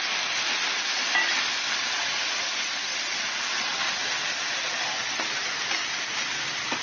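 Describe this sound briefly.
Cabbage and carrot sizzling softly on a hot teppanyaki steel griddle.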